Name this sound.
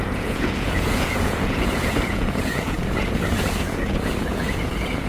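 wind and water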